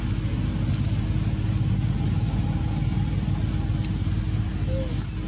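Steady low rumble of a running vehicle engine, with a short high chirp near the end.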